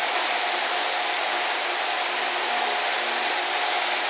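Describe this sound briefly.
Steady rushing noise with a faint, constant hum tone underneath, unbroken and even in level throughout.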